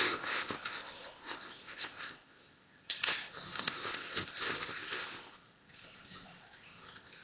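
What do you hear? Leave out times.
Black plastic wrapping and clear packing tape around a parcel crinkling and tearing as it is unwrapped by hand, in several bursts.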